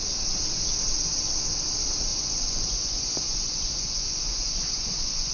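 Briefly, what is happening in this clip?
Cicadas singing: a steady, unbroken high-pitched buzz over faint street background noise.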